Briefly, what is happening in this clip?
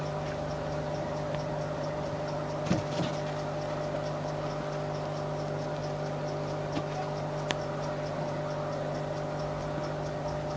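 Kitten batting and bumping a rubber balloon.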